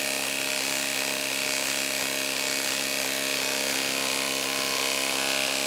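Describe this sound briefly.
Ryobi P262 18V brushless mid-range impact wrench, on speed 3 in forward, hammering steadily without a break as it drives a long lag screw into a solid wood log round.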